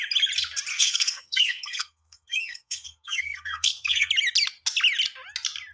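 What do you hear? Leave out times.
Budgerigars chattering and warbling: a fast, dense run of squawks, chirps and twittering that stops briefly a few times.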